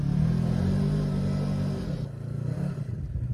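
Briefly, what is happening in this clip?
Polaris RZR 1000 side-by-side engine revving as it works out of a deep rut.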